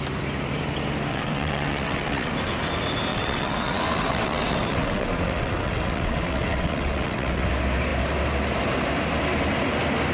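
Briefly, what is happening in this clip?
Hino 500 truck's diesel engine running as the truck drives slowly past, a loud steady low rumble with road noise.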